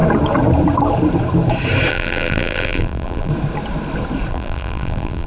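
Scuba regulator breathing heard underwater: a bubbling rumble of exhaled air, a hissing inhale about one and a half seconds in that lasts about a second, then bubbling again. A couple of sharp knocks near the end.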